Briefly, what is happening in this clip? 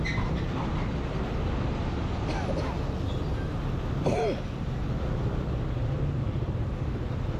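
Yamaha motor scooter riding along a city road: steady engine hum with tyre and road noise as it slows from speed into traffic.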